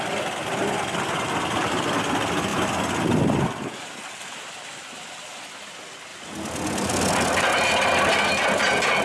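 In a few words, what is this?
tractor engine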